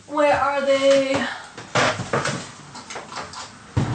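A woman's voice faintly humming or singing a couple of held notes away from the microphone, followed by a single sharp knock about two seconds in and some faint handling sounds.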